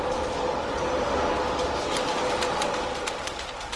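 Steam-driven weaving-shed machinery running: a steady droning hum, with a fast, regular clacking that comes in about halfway through.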